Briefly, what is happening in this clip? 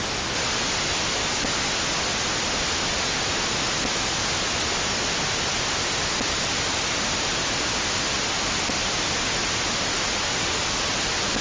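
Loud, steady static hiss like white noise, unchanging throughout, with no other sound heard through it.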